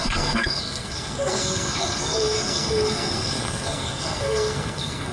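Three sharp metallic clicks in quick succession, in the first second, from a screwdriver working on the rusted lock-plate screw of an old gun. Birds chirp repeatedly throughout.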